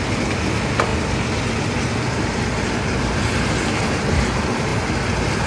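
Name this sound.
frying pan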